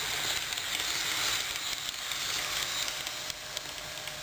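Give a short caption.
Model train of a yellow NS Plan U set running along the track.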